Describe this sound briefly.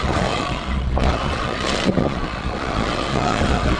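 Modified Sur Ron X electric dirt bike at speed on a dirt trail. A steady motor and drivetrain whine runs under heavy wind rush on the microphone, with scattered knocks from the bike over bumps.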